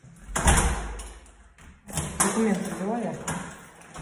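A front door slamming shut once, about half a second in, with a heavy thud that dies away over about a second.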